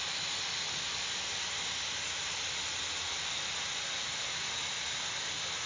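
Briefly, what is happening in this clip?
Gravity-feed air spray gun hissing as it sprays clear coat.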